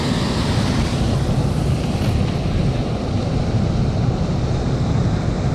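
Wind buffeting the camera's microphone: a steady low rumbling noise with no breaks.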